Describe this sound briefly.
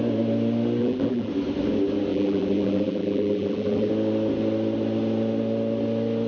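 Kawasaki Ninja H2's supercharged inline-four pulling on a chassis dyno.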